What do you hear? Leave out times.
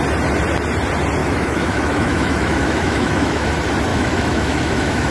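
Floodwater and rain making a steady, loud rushing noise, with a low rumble underneath.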